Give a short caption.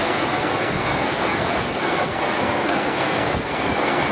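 GE/Fitchburg horizontal spline and pinion hobber running under power: a steady mechanical drone of its gear train and drive with a constant hum.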